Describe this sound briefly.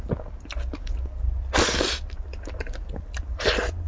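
Close-up eating sounds of soft cream-filled sponge cake being bitten and chewed.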